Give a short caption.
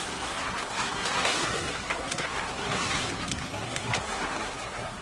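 Waterside ambience: wind on the microphone and the wash of waves, an even rushing noise with a few faint clicks.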